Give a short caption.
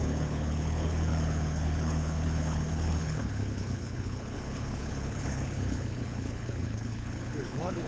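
Yamaha ATV's single-cylinder four-stroke engine running under throttle on a trail ride, a steady low note.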